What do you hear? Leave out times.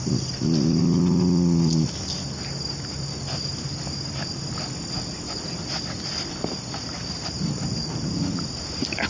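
A small Chihuahua-type dog growling in four long growls.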